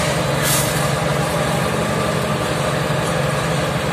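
A steady low mechanical hum, like a motor or engine running in the background.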